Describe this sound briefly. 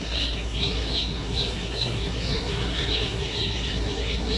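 A crowd of newly hatched chicks peeping continuously in high, rapid chirps, with occasional sharp clicks and rustles as a hand moves among them and the broken eggshells in the wire tray, over a steady low hum.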